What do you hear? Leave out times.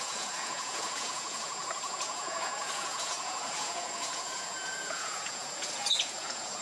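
Outdoor natural ambience.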